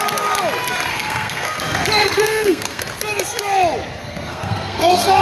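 Basketball sneakers squeaking on a hardwood gym floor during play: a series of short squeaks that grow louder and more frequent toward the end, over background voices in the gym.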